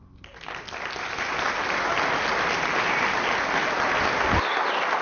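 Theatre audience applauding: the clapping starts about half a second in, swells quickly, then holds steady.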